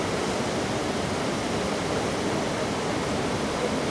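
Water pouring over a small river weir into churning white water below: a steady, even rushing.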